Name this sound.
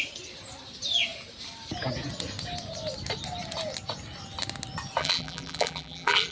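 bird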